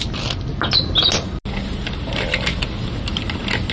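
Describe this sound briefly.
Metal parts and tools clinking and knocking as a rusty old D8 diesel engine is taken apart by hand.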